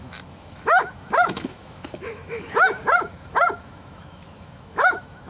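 A dog barking: seven short barks in a pair, a run of three, then another pair, each rising and falling in pitch.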